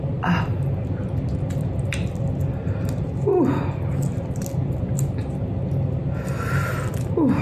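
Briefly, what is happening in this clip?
Close-miked eating of shell-on shrimp by hand.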